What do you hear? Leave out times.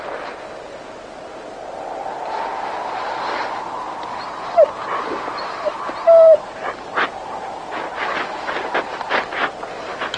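A rough collie digging and scratching at straw and dirt, trying to uncover something buried too deep to reach. Short whines come a few times.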